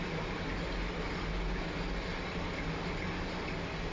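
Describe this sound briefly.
Steady whirring hum of an electric fan blowing, together with the running of an exercise bike being pedalled. It is unchanging throughout, with a low steady drone underneath.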